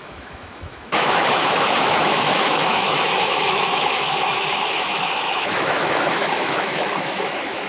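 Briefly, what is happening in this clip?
Mountain stream rushing and splashing over rocks in small cascades.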